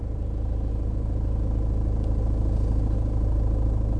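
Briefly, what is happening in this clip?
Low, steady car engine rumble as heard from inside the cabin, at idle or a gentle cruise.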